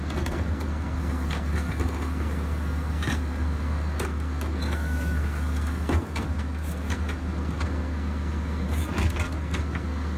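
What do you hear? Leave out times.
Crane Carrier garbage truck's diesel engine running steadily behind its Leach rear-loader packer body. Irregular clanks and bangs come from the cart tippers lifting and dumping plastic wheeled carts into the hopper.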